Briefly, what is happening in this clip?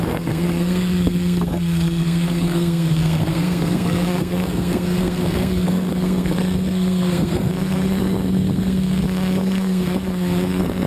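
Quadcopter's electric motors and propellers buzzing steadily, heard from the GoPro mounted on the craft.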